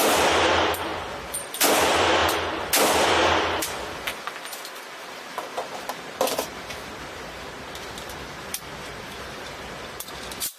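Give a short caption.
Sig Sauer P229 Legion pistol in .357 SIG with a custom compensator and Bar-Sto barrel firing ten shots.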